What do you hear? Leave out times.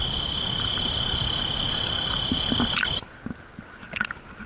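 Action camera at the sea surface with water washing and slapping against its housing, under a steady high thin buzz.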